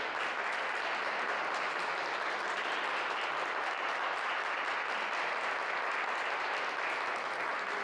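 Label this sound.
applause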